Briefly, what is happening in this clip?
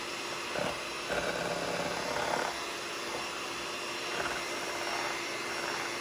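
Electric hand mixer running steadily, its beaters whipping instant coffee, sugar and hot water into foam in a ceramic bowl.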